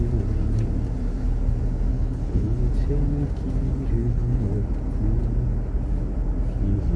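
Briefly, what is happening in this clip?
Car driving slowly along a narrow country lane, heard from inside: a steady low engine and road rumble with occasional knocks and bumps from the uneven surface.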